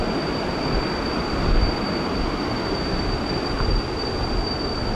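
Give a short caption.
Waterfall's water rushing steadily, with a thin high-pitched whine held throughout.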